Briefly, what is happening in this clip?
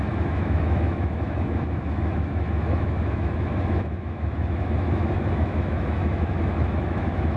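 Alsthom diesel-electric locomotive running steadily with a strong low hum as it creeps forward at the head of its train.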